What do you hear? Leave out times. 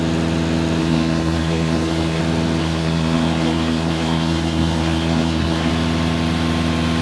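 Single-engine Cessna's piston engine and propeller in steady cruise, heard from inside the cabin as an even, unchanging drone.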